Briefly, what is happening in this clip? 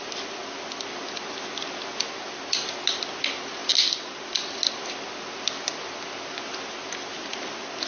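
Hard plastic clicking and snapping as fingers work a glued speed-control knob loose from a small electric fan's plastic housing.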